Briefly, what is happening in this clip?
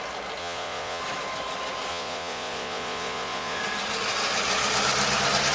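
EMD F9A diesel locomotive BN-1 approaching with its passenger train.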